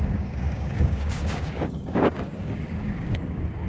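Steady low rumble of city road traffic with wind buffeting the microphone, and two short scuffing noises about a second and two seconds in.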